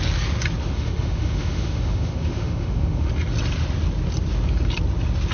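Steady low rumble in a car's cabin, with faint soft clicks of someone chewing a sandwich.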